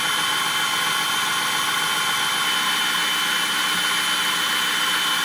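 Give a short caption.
Food processor motor running steadily on low speed, whirring with a high whine as it blends garlic, egg white and lemon juice into an oil emulsion.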